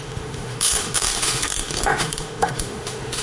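Hand-operated chain fall being worked to take up the slack and tighten the chain: irregular ratchet clicks and chain rattling, with a longer rattle from about a half to one and a half seconds in.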